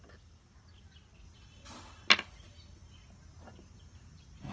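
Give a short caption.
Metal parts of a rusty staple gun being handled and taken apart.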